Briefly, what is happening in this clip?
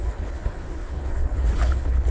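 Wind buffeting the microphone and a steady road rumble while riding a Segway Ninebot ES1 electric kick scooter on asphalt, with scattered clicks and rattles.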